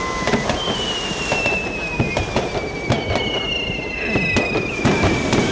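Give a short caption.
Aerial fireworks bursting in quick succession, a string of sharp bangs.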